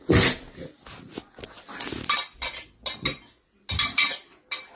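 A sudden loud noise about a third of a second in, then utensils and a plastic food container clicking and clattering as someone eats at a table.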